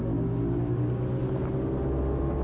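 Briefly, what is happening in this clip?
Bass boat's outboard motor accelerating.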